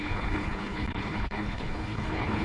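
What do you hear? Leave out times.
Simson two-stroke moped engine running at a steady cruising speed under way, its pitch holding nearly constant. Heavy wind rumble on the microphone lies under it.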